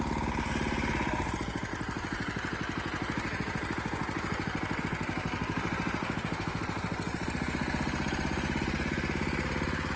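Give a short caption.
Small single-cylinder petrol engine of a walk-behind garden tiller running steadily while the machine is walked across grass, with a fast, even pulsing exhaust note. It swells slightly a couple of times.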